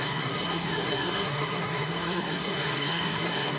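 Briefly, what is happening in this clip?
Antonio Carraro 10400 TTR tractor's diesel engine running steadily under load, heard from inside the cab, while it drives a BCS Rotex mower cutting grass. An even, constant drone with steady high tones over it and no changes in pace.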